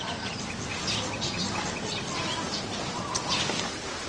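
Small birds chirping: many short, scattered chirps over a steady background hiss.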